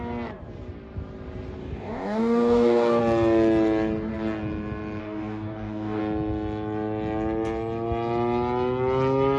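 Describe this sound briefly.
Radio-controlled model airplane's engine and propeller running, the pitch sliding up and down as it manoeuvres.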